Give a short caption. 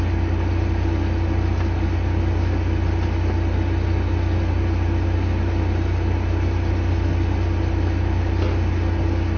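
A steady low hum, with a fainter steady tone riding above it.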